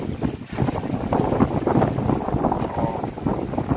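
Wind buffeting the microphone over choppy sea aboard a wooden outrigger fishing boat: a loud, gusty rush, with faint voices in it.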